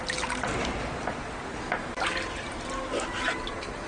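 Hands washing eggs in a plastic bowl of water: water splashing and dripping, with a few sharp knocks as the eggs touch, the loudest about two seconds in.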